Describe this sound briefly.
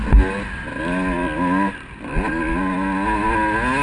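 Kawasaki KX125 two-stroke single-cylinder motocross engine revving hard and dropping off again and again as the bike accelerates, shifts and slows for corners, heard from on board the bike.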